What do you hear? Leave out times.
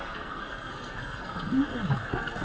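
Water sloshing and gurgling, a steady noisy wash.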